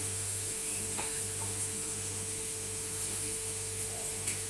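Oil-brushed aloo paratha frying on a hot tawa: a steady, faint sizzle, with a couple of light ticks from the hand or spoon on the griddle.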